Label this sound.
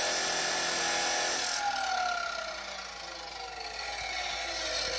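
chop saw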